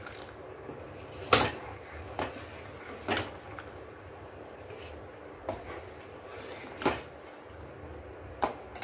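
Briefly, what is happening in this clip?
Steel ladle clinking against the sides of a steel pan while stirring thickening milk. There are about nine irregular clinks.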